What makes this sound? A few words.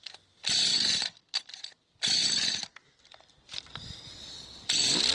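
hedge cutter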